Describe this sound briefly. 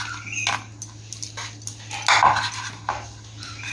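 A steel spoon scraping and clinking against a stainless steel idli mould plate as freshly steamed idlis are prised out of their cups, in irregular sharp clicks and knocks. A faint steady low hum runs behind.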